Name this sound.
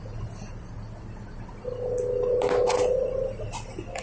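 gear motor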